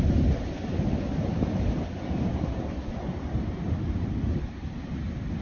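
Wind buffeting the microphone outdoors: a loud, gusting low rumble, strongest in the first half-second.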